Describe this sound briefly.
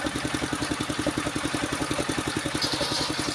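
Engine-driven mobile circular sawmill running, its large round blade ripping sengon (albasia) wood into rafters, with the engine's rapid, even firing pulses under the sawing.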